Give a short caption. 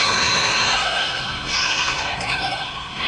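A flock of sheep bleating: several long, quavering bleats overlapping and following one another with only short breaks.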